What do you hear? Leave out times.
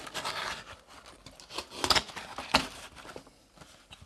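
Black waders being handled and rubbed close to the microphone: irregular rustling and scraping.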